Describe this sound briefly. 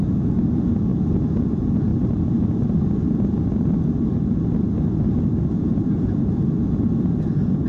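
Inside the cabin of a Boeing 737-900ER on its takeoff roll: its CFM56-7B turbofan engines at takeoff power and the wheels running on the runway, heard as a steady, deep, even noise with no let-up.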